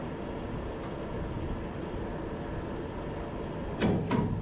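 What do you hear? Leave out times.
Heavy truck diesel engine running as a Daewoo tractor unit pulls a container trailer.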